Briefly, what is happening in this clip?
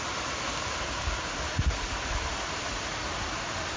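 Dandwa waterfall, about 100 feet high, making a steady rushing hiss of falling water.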